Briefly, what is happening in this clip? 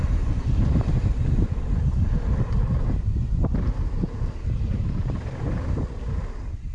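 Wind buffeting the microphone of a mountain biker's action camera during a fast descent of a dirt trail, over the tyres rolling on dirt and the bike rattling over bumps.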